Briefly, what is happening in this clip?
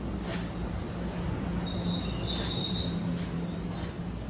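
NJ Transit Multilevel passenger coaches rolling into a station.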